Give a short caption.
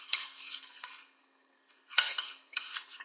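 A fork beating raw eggs in a ceramic bowl, scraping and clinking against the bowl in quick, uneven strokes.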